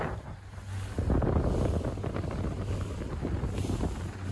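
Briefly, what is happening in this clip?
Wind buffeting the microphone in uneven gusts over the steady hum of an outboard motor and rushing water as a motorboat runs at speed.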